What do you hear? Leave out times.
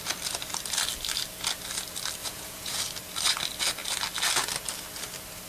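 Foil wrapper of a 2014-15 Panini Prizm basketball card pack being torn open and crinkled by hand.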